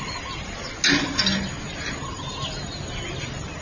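Steady high-pitched insect drone with faint bird calls, broken once about a second in by a short sharp click.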